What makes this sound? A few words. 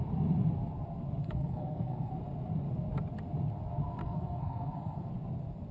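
car interior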